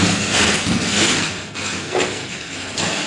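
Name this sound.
plastic wrap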